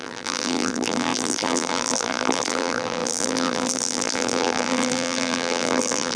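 A passing motor vehicle's engine, getting louder toward about four and a half to five and a half seconds in and then fading. Scattered sharp clicks and knocks come from a metal TV chassis and bracket being handled on the bench.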